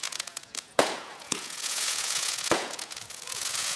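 Aerial fireworks going off: two loud shell bursts, about a second in and near three seconds, with a smaller bang between them and a dense crackling of stars throughout.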